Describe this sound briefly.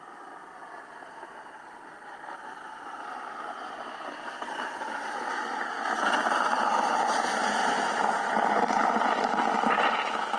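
Four-wheeler (ATV) engine heard through an underwater microphone beneath the lake ice.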